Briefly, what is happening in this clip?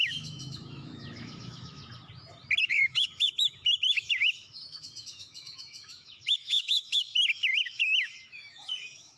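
Oriental magpie-robin singing: rapid, varied phrases of loud whistled and chattering notes, broken by short pauses.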